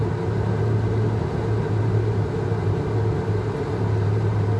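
Steady low drone inside the cockpit of a Learjet 35 on final approach, from its twin turbofan engines and the air rushing past.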